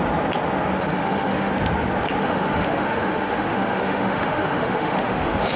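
A steady low background noise, over which come a few faint, sharp clicks and scrapes of fingers mixing rice and curry on a steel plate, the clearest click just before the end.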